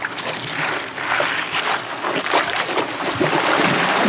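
Running stream water, an even rushing sound with scattered light clicks and rustles, growing louder about a second in.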